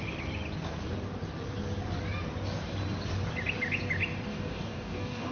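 Small birds chirping outdoors: a short chirp at the start and a quick run of chirps about halfway through, over a steady low background rumble.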